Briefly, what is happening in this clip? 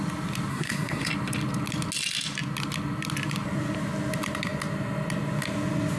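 Small stones clinking and clattering as a toy excavator's bucket scoops them and drops them into a plastic toy dump truck bed, with clicks from the toy's moving parts.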